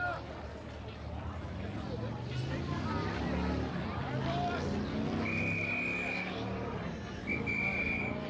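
Spectators shouting during play, with two long, steady blasts of an umpire's whistle, the first about five seconds in and a shorter one about seven seconds in.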